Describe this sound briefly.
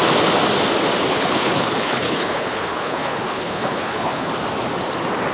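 Ocean surf breaking and washing against a rock ledge.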